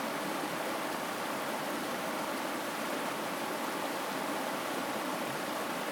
The sound of the river
Zoom H2n MS+XY +Spatial audio
28 July 2016, 13:29